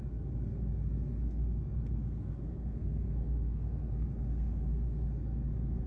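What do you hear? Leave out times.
Steady low rumble inside the cabin of an Airbus A330-200 as it taxis, from the engines at taxi power and the wheels rolling over the taxiway.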